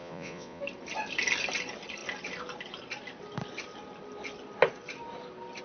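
Water poured from a plastic bottle into a glass jar, splashing and dripping, loudest about a second in. A single sharp click near the end.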